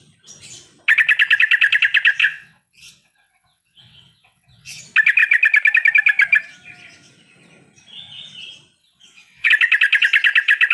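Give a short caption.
Yellow-vented bulbul (trucukan) singing.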